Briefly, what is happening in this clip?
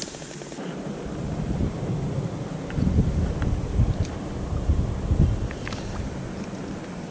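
Wind buffeting the camera microphone as a low, uneven rumble that rises and falls.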